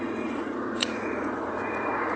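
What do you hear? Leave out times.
A vehicle passing on the road.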